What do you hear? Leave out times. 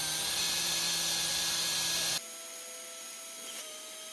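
Electric drill running steadily with a 1/8-inch bit, drilling into the metal ring of an engine crankshaft oil seal.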